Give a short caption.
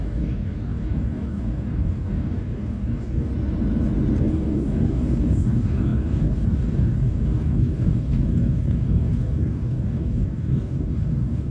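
Jet airliner cabin noise while taxiing.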